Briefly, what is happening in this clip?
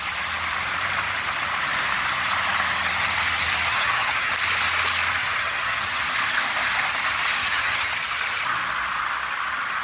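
Steady hiss of rain and water running over a flooded street, with a car driving slowly through the water.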